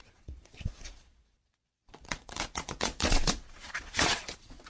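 A deck of large, sturdy-cardstock oracle cards being shuffled by hand, with cards sliding and snapping against each other. It is faint at first and then, after a brief silent gap, a busy run of louder card slaps and riffling that peaks a little past halfway.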